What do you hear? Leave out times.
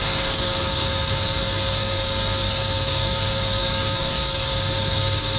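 Steady chorus of 13-year periodical cicadas: a continuous high buzz that never lets up. Under it runs a steady electrical hum with a row of evenly spaced overtones, picked up by the VLF loop receiver.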